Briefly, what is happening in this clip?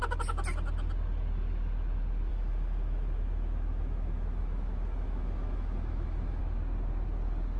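City bus idling at a stop, a steady low engine hum.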